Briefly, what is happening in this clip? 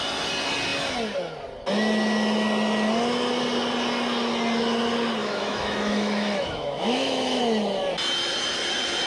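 Handheld electric blower running, blowing water off a car's paint: a steady motor whine over rushing air, its pitch stepping up and down as the speed changes.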